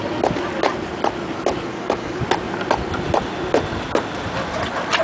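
A regular series of sharp clicks, about two and a half a second, stopping a little past halfway.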